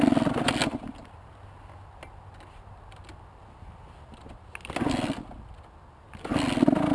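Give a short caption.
Honda CR85 big-wheel's two-stroke 85cc engine being kick-started: two brief bursts.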